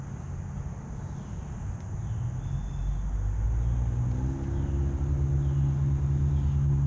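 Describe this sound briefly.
A steady, high-pitched late-summer insect chorus.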